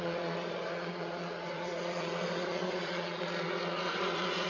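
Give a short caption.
A field of pure stock race cars running laps, several engines at once, their pitches rising and falling as the cars accelerate and lift.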